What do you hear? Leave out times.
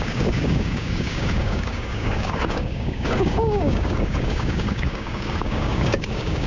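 Wind buffeting the camera microphone on a mountain-bike downhill run, over the rumble of tyres rolling on a dirt and leaf trail, with frequent rattles and knocks from the bike over bumps.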